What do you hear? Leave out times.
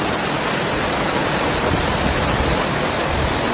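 Fast-flowing floodwater rushing through a street.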